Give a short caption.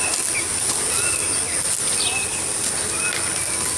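Rural pond-side ambience: a steady high insect drone with short bird chirps scattered through it, and a few sharp ticks and rustles as a cast net is picked over by hand.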